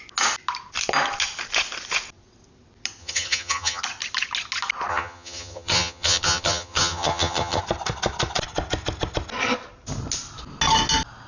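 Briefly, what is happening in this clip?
Kitchen prep sounds.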